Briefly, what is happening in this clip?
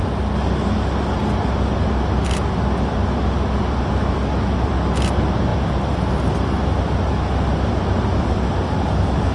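Steady low rumble of outdoor harbourside noise, with a faint steady hum underneath and a few brief faint clicks scattered through.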